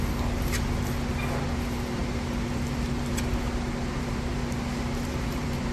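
Steady mechanical hum of a fan or air-conditioning unit, with a low, even tone, and a couple of faint clicks.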